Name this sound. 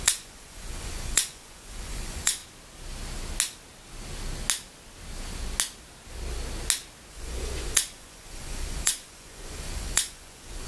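electric fence charger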